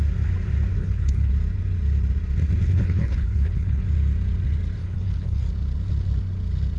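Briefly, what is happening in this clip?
ATV engine running with a steady low rumble, with a few knocks and clatters over rough ground.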